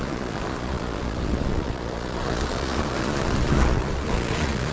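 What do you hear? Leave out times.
Surf breaking and washing over a rocky shoreline, with wind buffeting the microphone.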